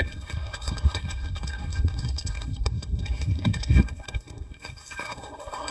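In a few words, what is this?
rooster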